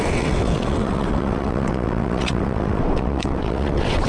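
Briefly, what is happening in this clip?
Steady rumble of road traffic, with a few sharp clicks now and then.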